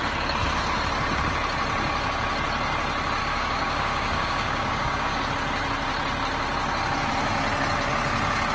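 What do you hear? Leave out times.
2006 Sterling L7500 dump truck's diesel engine idling steadily.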